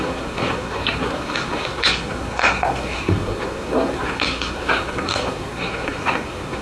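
Close-up eating sounds: a person chewing momo dumplings in soup, with a run of short, sharp clicks and taps, the loudest about one and a half to two and a half seconds in, as a metal spoon works in a ceramic bowl.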